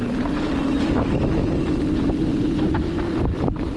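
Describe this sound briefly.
Ibis Ripley mountain bike riding fast down dirt singletrack: wind buffeting the microphone over the rumble of knobby tyres on dirt, with a steady hum that wavers with speed.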